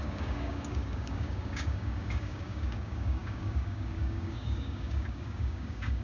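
Street ambience: a steady low rumble with a few faint clicks scattered through it.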